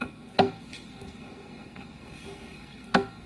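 Plastic spoon stirring slime in a plastic bowl, knocking against the bowl's side: two sharp knocks, about half a second in and near the end, with lighter taps between.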